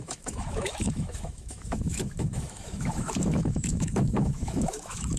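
Wooden outrigger canoe being paddled: water swishing and sloshing around the wooden paddle and hull, with scattered sharp knocks of the paddle against the wooden gunwale and wind rumbling on the microphone.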